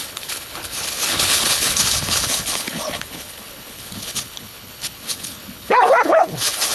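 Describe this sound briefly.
Hunting laikas scrabbling and digging in a heap of dry reeds.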